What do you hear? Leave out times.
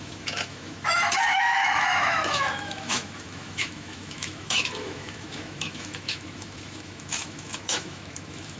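A spatula clicking and scraping against a metal pan of eggplant simmering in sauce.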